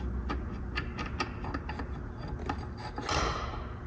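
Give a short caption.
Light metallic clicks and taps of steel tooling against a Honda K-series transmission's aluminium case, from a dial-indicator setup being worked to check differential shim clearance.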